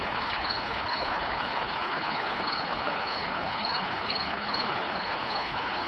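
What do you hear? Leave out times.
Insect chirping.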